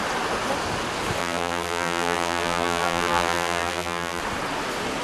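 Steady ocean surf with wind on the microphone, an even rushing hiss with no distinct events.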